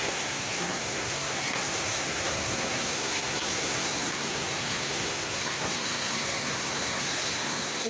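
Steady rush of a small rocky waterfall cascading into a stream, broken by a brief dropout near the end.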